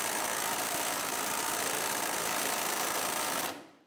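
Power ratchet running a fuel tank strap bolt in through a socket extension and swivel, a fast, even buzz that cuts off shortly before the end.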